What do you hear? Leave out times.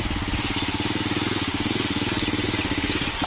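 Small motorbike engine running steadily as the bike rides along.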